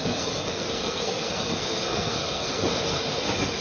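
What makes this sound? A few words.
jet engine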